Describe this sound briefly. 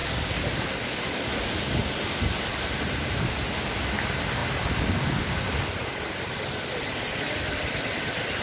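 Steady rush of a small waterfall pouring over rocks, a constant hiss of falling water.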